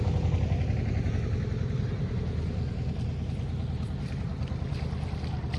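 The diesel engine of a passing "shallow"-engine country boat, a single-cylinder irrigation-pump diesel, chugging steadily with a fast, low pulse. It slowly grows quieter as the boat moves off.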